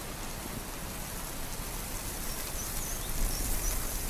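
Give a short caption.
Steady outdoor ambience hiss with a few faint high bird chirps.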